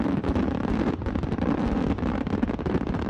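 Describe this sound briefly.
Aerial fireworks.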